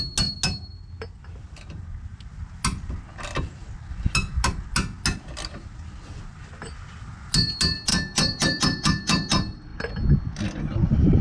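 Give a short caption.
Hammer blows on the steel rear brake and hub assembly of a 2015 Ford Escape, to free a stuck part. They come in quick runs of several strikes, most of them ringing like metal, and the later blows are duller.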